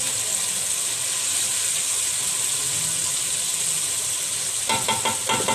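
Flour-coated chicken pieces deep-frying in hot oil in a metal pan, a steady sizzle. Near the end a metal spatula knocks against the pan about five times in quick succession, each knock ringing briefly, as the pieces are turned.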